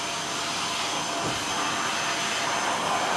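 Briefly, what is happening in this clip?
Canister vacuum cleaner running continuously: a steady rush of suction with a thin high whine from the motor.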